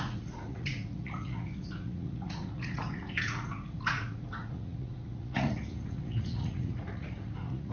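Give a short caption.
Kitchen tap running into a plastic bowl of raw chicken pieces, with splashing as they are rinsed by hand.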